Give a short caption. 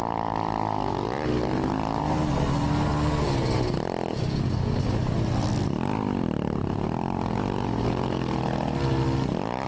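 Pit bike engine racing hard.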